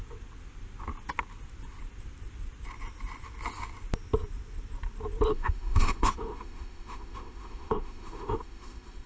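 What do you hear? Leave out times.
Kittens knocking and scraping against a night camera, a scatter of sharp knocks and scratchy rubbing with twigs.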